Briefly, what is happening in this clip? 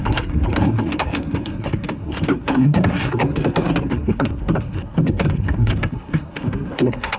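A fishing boat's motor running steadily at sea, with many sharp knocks and clatter over it.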